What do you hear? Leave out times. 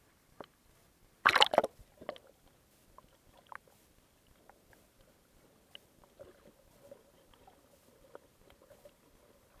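Underwater sound heard through a camera's waterproof housing.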